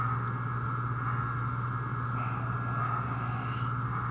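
A steady low hum with a fainter, higher steady tone above it, unchanging throughout.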